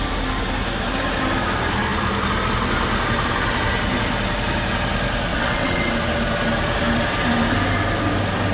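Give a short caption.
Mercedes-Benz ML550's 5.5-litre V8 idling steadily, heard close over the open engine bay.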